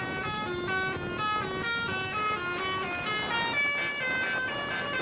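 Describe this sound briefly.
Basuri telolet bus horns playing a fast, reedy tune.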